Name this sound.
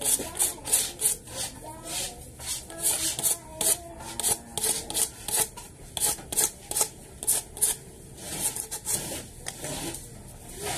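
scraping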